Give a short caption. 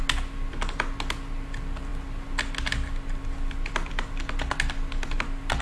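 Typing on a computer keyboard: a steady run of quick, irregular key clicks as text is deleted and edited, over a faint steady low hum.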